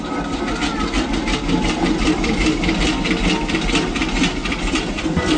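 An engine running with a steady, rhythmic chugging at about three to four beats a second.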